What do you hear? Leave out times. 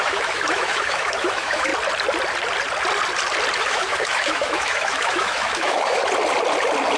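Shallow stream flowing over rocks, a steady rushing trickle.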